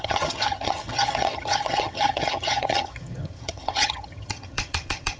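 A spoon stirring cornstarch into cold water in a paper cup, scraping and clicking against the cup. Near the end comes a quick run of clicks, about five a second.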